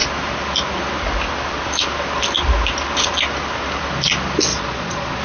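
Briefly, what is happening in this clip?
Close-up eating sounds.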